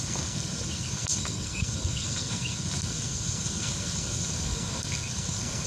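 Eggs being set on a wire grill rack over a small wood fire, with one sharp click a little over a second in. A few short bird chirps sound over a steady low background.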